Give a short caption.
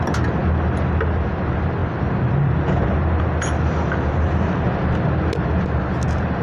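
Car engine idling steadily.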